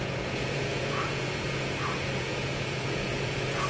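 Steady low hum and hiss of workshop room noise, with a few faint clinks of tools being searched through off to one side.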